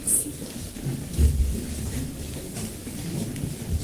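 Shuffling, rustling and low bumps of a group of people moving about and gathering together, with faint murmured voices; a short high rustle just after the start and a dull thump about one and a half seconds in.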